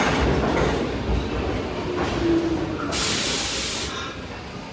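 NYC subway A train pulling along the platform, its steady rumble slowing. There are wheel clacks over rail joints in the first second, a brief low whine about two seconds in, and a loud burst of air hissing about three seconds in.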